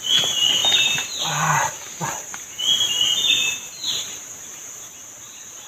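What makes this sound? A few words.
bird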